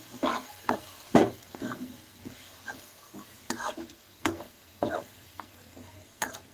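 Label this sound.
frying pan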